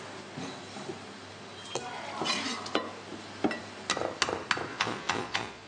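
Meat cleaver chopping on a thick round wooden chopping block, cutting up a skinned snake: a couple of single knocks, then a quick run of about eight sharp chops at roughly four a second.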